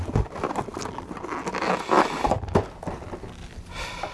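Small round latex balloons being handled and tied together close to the microphone: irregular rubbing and rustling of latex with soft knocks.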